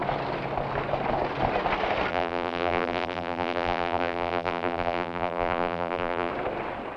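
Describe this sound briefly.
Busy old-west town street: indistinct crowd chatter and the clatter of horses' hooves, growing steadily louder.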